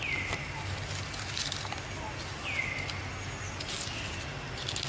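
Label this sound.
animal calls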